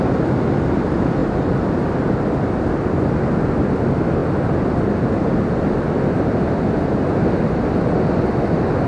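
Steady low rush of ocean surf breaking on a sandy beach, with wind buffeting the microphone.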